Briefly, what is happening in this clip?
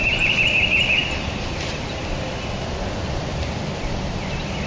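Birds calling in the woods.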